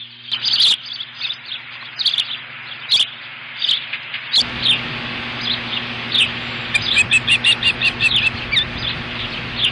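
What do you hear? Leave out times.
Ospreys calling from the nest.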